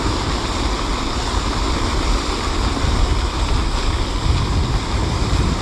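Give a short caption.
Wind buffeting the microphone over a steady rush of water noise.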